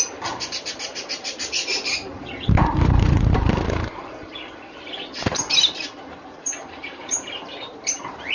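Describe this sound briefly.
White zebra finches giving short, sharp chirping calls while being caught and held in the hand.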